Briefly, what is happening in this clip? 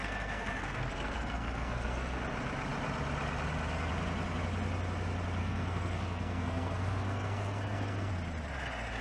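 A Caterpillar 3208 V8 diesel in a 1976 Ford 8000 dump truck running, its speed stepping up and back down a few times.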